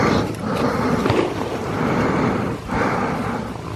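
Long-haired domestic cat purring steadily while being scratched, the rasping purr swelling and dipping with each breath about once a second.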